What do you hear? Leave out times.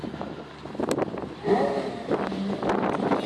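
Porsche Carrera GT's V10 engine running and being revved in short blips, its pitch stepping up and holding before dropping back, with people talking nearby.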